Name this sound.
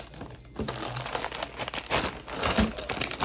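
plastic bag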